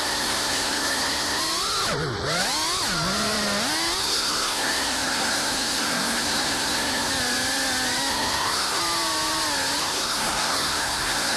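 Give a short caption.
GEPRC CineLog35 FPV drone's brushless motors and propellers buzzing loud and close, recorded on board. The pitch rises and falls continually with the throttle.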